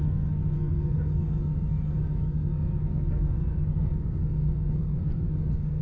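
Airbus A319 passenger cabin noise while taxiing: the engines and airframe give a steady low rumble with a steady low hum.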